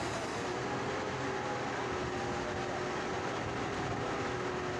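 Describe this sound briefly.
Truck-mounted crane running steadily while lowering a heavy sculpture.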